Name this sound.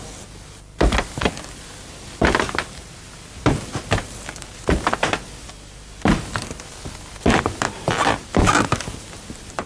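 knocking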